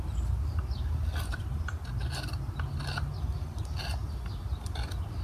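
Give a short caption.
Hand-forged knife blade scraping and shaving the bark off a dry ash branch in short, irregular strokes, over a low steady rumble.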